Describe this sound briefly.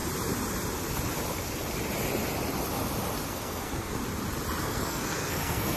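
Small sea waves breaking and washing up a pebble beach.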